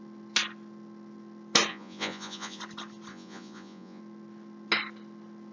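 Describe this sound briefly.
Soft pastel chalk scrubbed against tinted card in rapid back-and-forth strokes, colouring in stripes.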